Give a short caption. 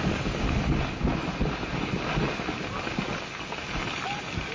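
Rockfall.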